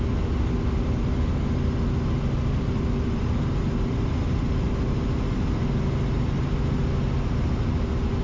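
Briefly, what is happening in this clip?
Helicopter engine and rotor noise heard inside the cabin in level flight: a steady drone with a constant low hum.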